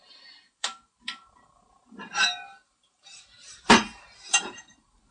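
Metal clicks and clinks as an Autoprop propeller blade is handled while a lip seal is worked into it by hand: two light clicks, a ringing clink about two seconds in, and a sharp knock, the loudest, about four seconds in, followed by a lighter one.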